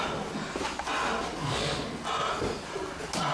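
A man breathing hard in loud, rough gasps, about five breaths at roughly one a second, winded from a sparring round.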